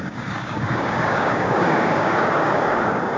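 A single sharp bang about a quarter of half a second in, followed by a steady rushing noise.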